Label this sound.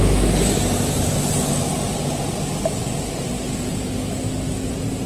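traffic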